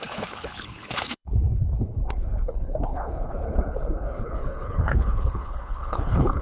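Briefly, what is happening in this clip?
Water splashing and churning at the surface with wind on the microphone.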